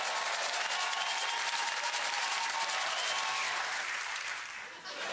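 Studio audience applauding, the clapping dying away about four and a half seconds in.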